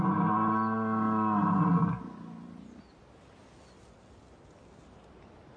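Red deer stag roaring in the rut: one long, deep, drawn-out bellow that ends about one and a half seconds in, followed by quiet natural background.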